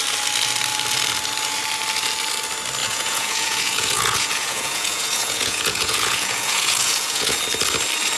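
Electric hand mixer running steadily, its twin beaters whisking eggs and sugar in a plastic bowl, with a steady motor whine. This is the first stage of a sponge cake batter.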